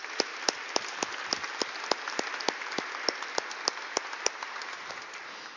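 Audience applauding steadily, the clapping fading a little toward the end.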